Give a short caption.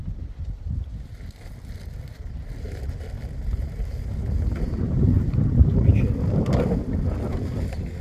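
Wind buffeting the microphone.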